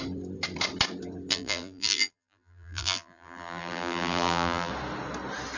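Hammer blows on an impact screwdriver loosening screws on a motorcycle engine cover: a quick run of sharp metallic clinks over a steady low engine hum. After a brief gap come two more clinks, then a rush of noise that swells and fades.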